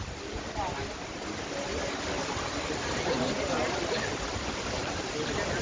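Steady rain falling, an even hiss, with faint voices in the background.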